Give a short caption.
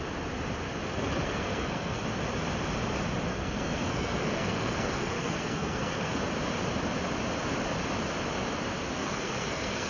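Heavy ocean surf breaking over shoreline rocks against a seawall.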